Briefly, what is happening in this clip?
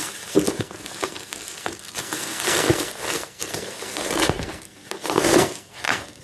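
Plastic bubble-wrap packaging crinkling and rustling as it is handled and pulled apart, with irregular crackles.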